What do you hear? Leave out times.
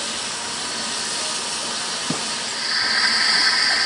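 Narrow-gauge steam locomotive hissing as it blows off steam.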